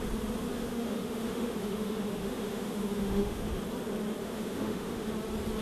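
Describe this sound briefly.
A colony of honey bees buzzing at the hive entrance, a steady, even hum of many wingbeats.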